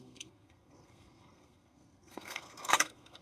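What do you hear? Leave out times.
Light metal clinks and rattles of heat shield clamps and a chrome heat shield knocking against a chrome Vance & Hines Big Radius exhaust header pipe as they are fitted by hand.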